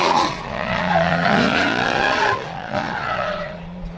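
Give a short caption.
Lexus IS300 drift car's engine revving hard, its pitch sweeping up and down again and again, over the hiss and screech of its spinning rear tyres as it slides sideways.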